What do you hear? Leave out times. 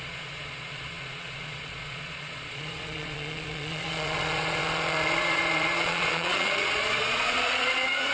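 Supercharged car engine idling.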